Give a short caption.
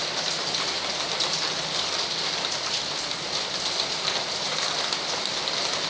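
Heavy rain falling steadily, an even hiss of rain on the street and the surfaces around it.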